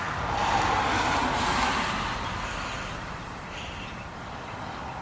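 A car driving past: a rush of tyre and engine noise that swells to its loudest about a second in and then fades away.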